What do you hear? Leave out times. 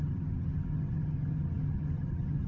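2017 Suzuki GSX-R1000R's inline-four engine heard from the rider's seat, with wind rush.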